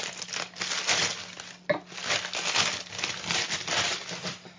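Crumpled white packing wrap crinkling and rustling in irregular bursts as it is pulled out and handled by hand.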